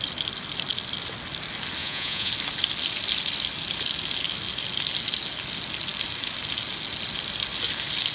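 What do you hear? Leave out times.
Cherry tomatoes sizzling in hot oil in a cast iron skillet, over the steady rush of a fast-flowing river swollen by rain.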